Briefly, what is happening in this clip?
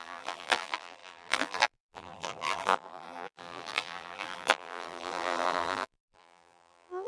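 Skateboard wheels rolling over rough asphalt and concrete, a loud steady rolling noise with sharp clacks of the board's tail popping and landing.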